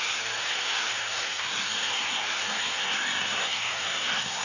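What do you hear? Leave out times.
Angle grinder running with its disc grinding across the perforated metal lid of an antique bed warmer, throwing sparks: a loud, steady grinding with a high whine.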